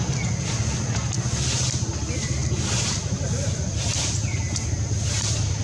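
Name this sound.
engine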